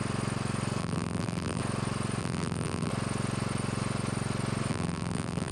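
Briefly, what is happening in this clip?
The engine of a hydraulic cold-paint road line striper running steadily, with a fast, even pulsing hum.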